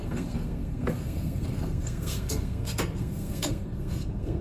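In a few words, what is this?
elevator button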